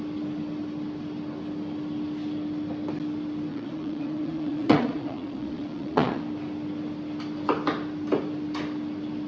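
Steady electric hum of kitchen equipment, with a handful of sharp knocks and clatters from about halfway through, the first the loudest.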